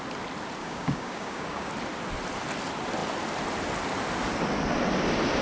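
Rushing whitewater of a river weir, growing steadily louder as the open canoe closes on it and runs into the rapid. A single sharp knock about half a second in.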